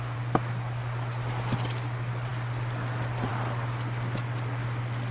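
Sharpie marker scratching on a wooden board in quick scratchy strokes, with a couple of light clicks about a half and one and a half seconds in, over a steady low hum.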